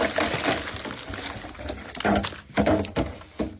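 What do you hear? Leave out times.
Plastic and foil candy wrappers crinkling and rustling as handfuls of wrapped sweets are scooped up, shuffled and dropped onto a heap, with sharp crackles throughout.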